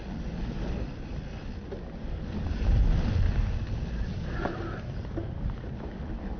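Mountain bike riding a trail, heard through an action camera's microphone: wind rush on the mic with tyre and trail rumble, louder about two and a half seconds in, and a couple of short knocks near the end.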